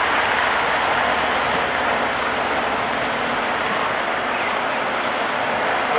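Steady noise of the JCB telehandler's diesel engine and hydraulics working as it lifts a bucket of soil up over a tipper truck, with a brief high whine near the end.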